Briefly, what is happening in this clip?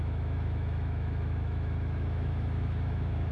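ATV engine running steadily at low speed, a constant low drone close to the microphone.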